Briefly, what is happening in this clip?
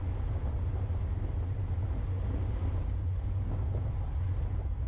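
Wind buffeting the microphone of a road bike's handlebar camera while riding at race speed in a pack: a loud, steady low rumble.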